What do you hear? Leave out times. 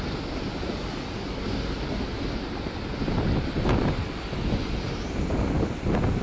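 Freight train of tank wagons rolling past on the rails, a steady low rumble with a few sharp clicks from the wheels, mixed with wind buffeting the microphone.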